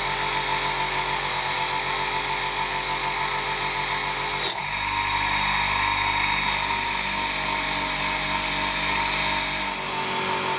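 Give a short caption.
Electric motor with a wire brush wheel running steadily, its hum under a continuous scratchy brushing as a rusty steel bayonet blade is pressed against the spinning wire to strip the rust.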